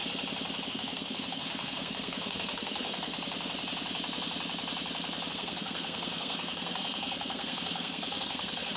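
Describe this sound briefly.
Sawmill band saw ripping lengthwise through a mahogany beam: a loud, steady mechanical whine and rasp with a fast rattle running through it.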